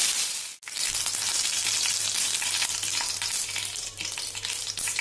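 Fresh curry leaves and fennel seeds sizzling and crackling in hot oil in a frying pan, the tempering (tadka) stage of a South Indian dish. It is loudest as the leaves hit the oil, breaks off briefly about a second in, then goes on as a steady spattering crackle.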